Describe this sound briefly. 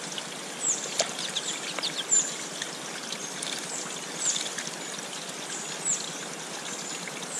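Water trickling steadily over a small rock waterfall into a shallow pond.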